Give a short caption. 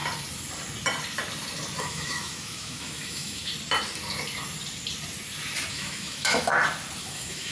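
Pots and utensils being handled: scattered clinks and knocks.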